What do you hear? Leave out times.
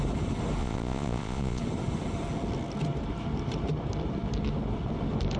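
Wind buffeting the microphone of a bike-mounted action camera while riding at about 20 to 24 mph: a loud, steady rushing rumble.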